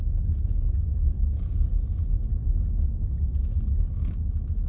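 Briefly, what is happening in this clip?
Car cabin noise while driving out of an underground car park.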